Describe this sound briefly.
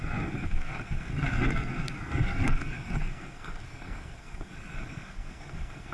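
Gusty wind buffeting the microphone in uneven low rumbles.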